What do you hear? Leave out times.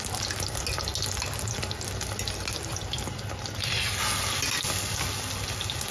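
Egg-coated chicken-and-lentil shami kababs sizzling in hot oil on a flat iron tawa, with scattered clicks and scrapes of a spoon and fork against the pan.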